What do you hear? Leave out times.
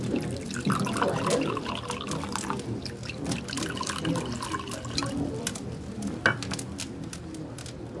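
Water trickling and dripping.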